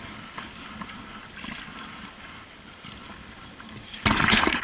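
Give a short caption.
Paddle strokes of a kayak moving over calm water: faint splashing and dripping.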